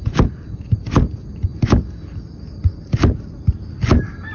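Knife slicing a carrot lengthwise on a plastic cutting board: five sharp knocks of the blade striking the board, roughly one a second, each just after a faint click as the blade cuts through.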